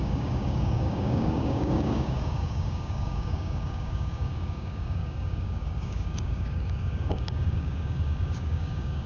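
Steady low rumble of a car engine idling, heard from inside the cabin, swelling briefly about one and a half seconds in, with a few light clicks later on.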